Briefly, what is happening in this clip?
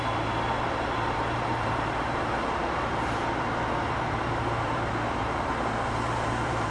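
Osaka Metro 25 series subway train standing at an underground platform, its onboard equipment giving a steady hum under the station's noise.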